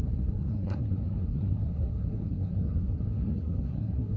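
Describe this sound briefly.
Steady low rumble inside the cabin of an Airbus A320 during its descent to land: engine and airflow noise.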